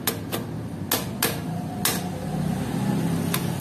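Irregular sharp metallic clicks and taps, about eight in four seconds, as a cog on a threaded 7-speed freewheel is worked loose with a chain whip and tools.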